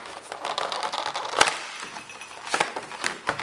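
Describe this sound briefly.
Cardboard box and packaging of an external hard drive being opened and handled: a steady run of irregular rustling, crinkling, scraping and light tapping and clicking.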